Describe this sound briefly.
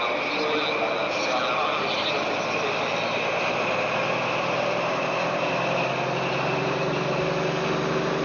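Deutsche Bundesbahn diesel locomotive engine running under load as it hauls a train of coaches through the station.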